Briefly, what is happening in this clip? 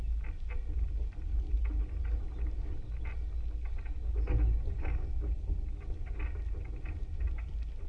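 Wooden maypole heard through contact microphones as its ribbons move in the wind: a steady low rumble with irregular soft taps and creaks through the pole.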